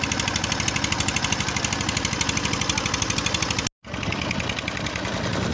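A boat's inboard engine running steadily with a rapid, even knocking beat. The sound breaks off completely for a moment about three and a half seconds in, then the engine carries on with a deeper rumble.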